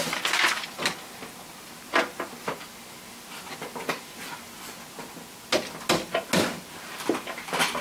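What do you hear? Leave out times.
Scattered rustles and light taps of paper pages being handled and turned in a ring binder.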